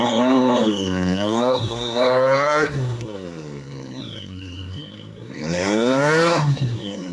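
Triumph ST675 motorcycle's 675 cc inline-three engine revving up and falling off again and again as the rider accelerates and brakes between cones. The revs drop sharply about two and a half seconds in, and there is a long hard rise near the end.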